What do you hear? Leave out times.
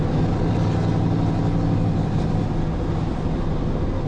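6.7-litre Cummins inline-six turbo-diesel of a Ram 3500, its variable-geometry turbo tuned for an old 5.9-style Cummins sound, running loud through a straight-piped 5-inch side-exit exhaust, heard from inside the cab. The engine note climbs and falls several times as the truck is driven through the gears of its six-speed manual.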